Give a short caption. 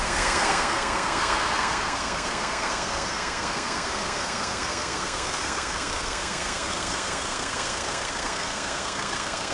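Tram running on its rails: a steady low rumble of wheels and motor.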